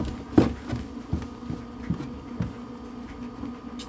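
A steady low buzz with several irregular knocks or thumps, the loudest about half a second in.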